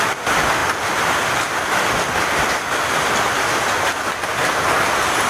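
Hail and heavy rain coming down hard in a dense, steady rush of noise.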